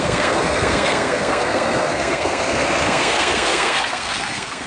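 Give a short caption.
Small surf breaking and washing up over shallow sand, swelling and easing in repeated surges, with wind buffeting the microphone.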